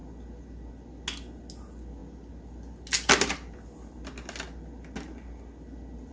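Light clicks and taps of small hard toy-car parts being handled on a work surface, loudest in a short rattling cluster about three seconds in.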